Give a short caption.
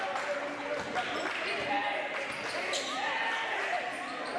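Basketball game on a hardwood gym floor: the ball being dribbled, with short sneaker squeaks and players' and spectators' voices echoing in the gym.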